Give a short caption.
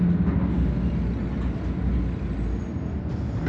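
MAN D2866UH six-cylinder diesel of a 1993 Sanos S215 city bus running under way, heard from inside the cabin. The engine note rises a little early on.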